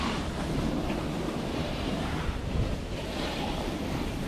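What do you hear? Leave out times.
Wind rumbling on the microphone of a rider on an open chairlift.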